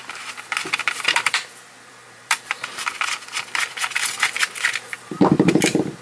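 Screwdriver backing a small screw out of the circuit board of a plastic-cased power meter: rapid small clicks and ticks of the bit and screw, pausing briefly about one and a half seconds in. A short pitched sound comes about five seconds in.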